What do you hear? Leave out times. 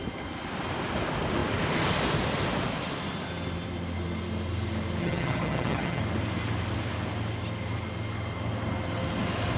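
Sea waves breaking and washing up on the shore, with wind buffeting the microphone.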